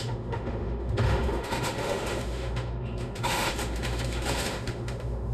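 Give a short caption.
A cookie box and its plastic sleeve being handled and opened: scattered crinkles and clicks.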